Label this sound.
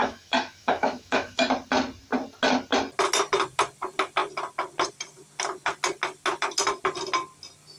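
spoon on pot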